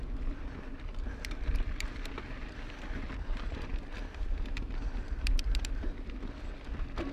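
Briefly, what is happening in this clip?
Mountain bike rolling along a dirt and rock trail.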